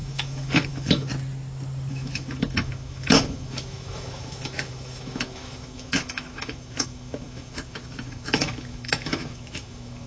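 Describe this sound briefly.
Metal engine parts clicking and clinking as a clutch basket is handled and fitted over the gearbox shaft in an open engine casing: irregular light clicks.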